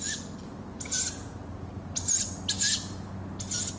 Mihkli, Estonia. Young owls in oak grove.